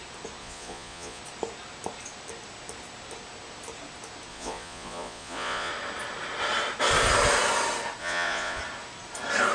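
A person breathing: a drawn-in breath, then a strong exhale of cigarette smoke about six and a half seconds in that blows onto the phone's microphone and fades over about a second. A second, shorter breath out comes near the end, and faint clicks come before.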